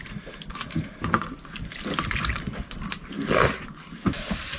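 Cooking sounds: water splashing and dripping with scattered small knocks, and a steady hiss setting in about four seconds in.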